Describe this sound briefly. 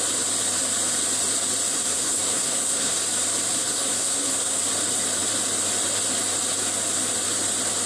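A steady hiss from cooking on the stove.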